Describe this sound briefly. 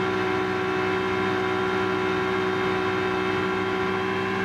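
Speedboat engine running at a steady speed, heard from on board: a constant, even drone that holds one pitch throughout.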